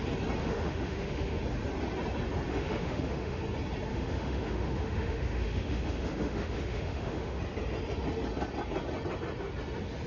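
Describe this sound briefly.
Freight cars of a CSX local train rolling past at speed.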